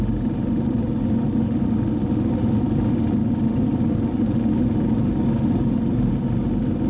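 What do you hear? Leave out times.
Three-wheeler ATV engine running steadily as the machine rides along.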